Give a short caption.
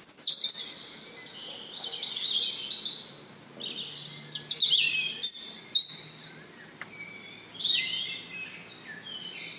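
Songbirds singing.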